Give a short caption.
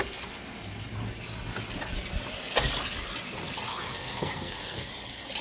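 Sponge wiping and scrubbing the plastic inside of a freezer.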